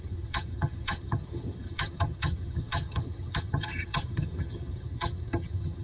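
Small push buttons on a Universal Audio Apollo Twin X audio interface being pressed by finger: a quick, irregular run of faint, sharp clicks, about two to three a second.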